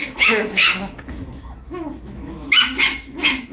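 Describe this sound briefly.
Chihuahua puppies play-fighting, giving repeated short high-pitched yips and squeals with lower whining between them.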